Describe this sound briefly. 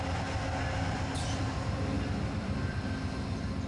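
VIA Rail GE P42DC diesel locomotive No. 909 passing at the head of a passenger train: a loud, steady engine rumble with the noise of the wheels on the rails.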